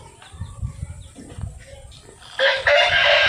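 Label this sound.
rooster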